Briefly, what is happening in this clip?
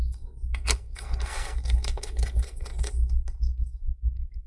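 Small clicks and rustling of nitrile-gloved hands handling ribbon cables, connectors and the plastic chassis inside an opened laptop.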